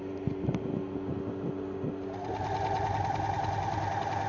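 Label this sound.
sewing machine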